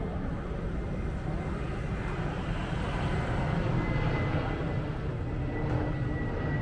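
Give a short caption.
Airliner on its landing approach: a steady engine rumble with a thin high whine that drifts slightly lower in pitch.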